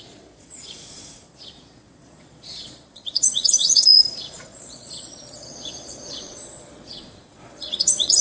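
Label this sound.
goldfinch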